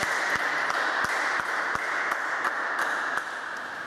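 A few people clapping after a table tennis point is won, a dense patter of irregular claps that dies away about three and a half seconds in.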